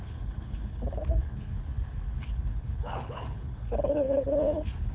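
Chickens giving soft, low clucking calls: a short one about half a second in and a longer, held call around three and a half seconds in.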